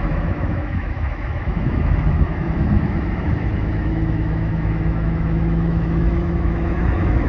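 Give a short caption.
Heavy-duty tow truck's diesel engine running steadily under street traffic noise.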